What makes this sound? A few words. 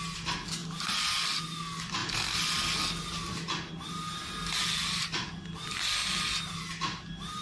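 electric screwdriver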